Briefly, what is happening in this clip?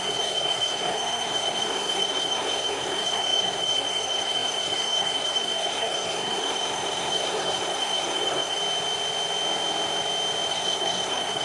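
Aviat Husky's engine and propeller running steadily, heard from inside the cockpit as an even hiss with a constant high whine.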